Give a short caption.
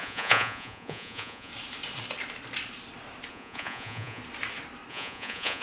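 A clear plastic bag and paper sticker sheets being handled, with repeated crinkling and rustling and sharp crackles.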